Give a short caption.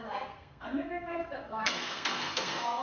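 A woman's voice, talking and laughing without clear words, over clinks and knocks as the Pilates ring and reformer are handled.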